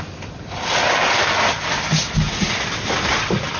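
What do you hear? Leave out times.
Clear PVC plastic dress rustling and crinkling in a few short bursts as the wearer moves, with quiet stretches between.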